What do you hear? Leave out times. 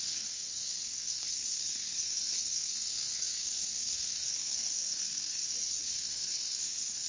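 A steady, high-pitched chorus of cicadas, typical of a Japanese summer, holds without a break.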